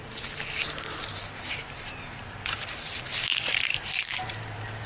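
Leaves and dry vegetation rustling and crackling in a few short bursts, loudest about three to four seconds in, over a faint steady drone of insects.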